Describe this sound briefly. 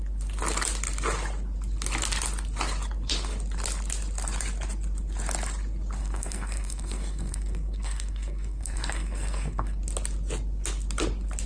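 Clear green slime with foam beads being kneaded and stretched by hand.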